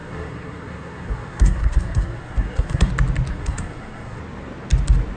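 Computer keyboard typing in bursts of quick keystrokes: a run of about two seconds starting a little over half a second in, then a shorter run about four and a half seconds in.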